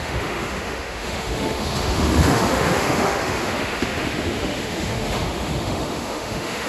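Small waves breaking and washing up the beach, with wind on the microphone. The surf swells about two and a half seconds in, then eases.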